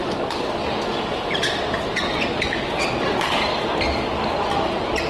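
Badminton play in a large indoor hall: irregular sharp smacks of rackets and shuttlecock and short shoe squeaks on the court, over steady hall background noise.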